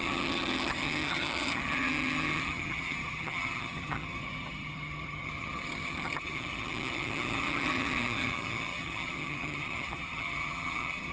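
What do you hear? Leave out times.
Yamaha YZ450F four-stroke single-cylinder dirt bike engine running under way, its pitch rising and falling several times as the rider accelerates and shifts gears.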